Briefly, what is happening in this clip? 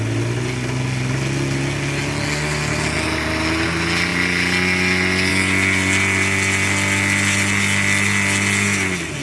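DA-70 twin-cylinder two-stroke gas engine with a canister muffler, in a 120-inch RC Turbo Bushmaster held on the ground, run up.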